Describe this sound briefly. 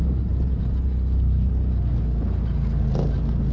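Off-road vehicle's engine running under way on a rough dirt trail, a steady drone whose pitch rises and falls with the throttle, with a few sharp knocks.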